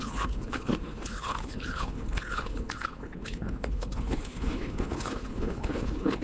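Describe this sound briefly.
Close-miked crunching of freezer frost: a metal spoon scooping through a tub of fluffy frost and mouthfuls of it being chewed. It is a dense, continuous run of crisp crunches and crackles with many short squeaks.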